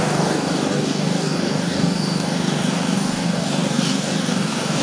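A steady low engine hum under continuous outdoor background noise.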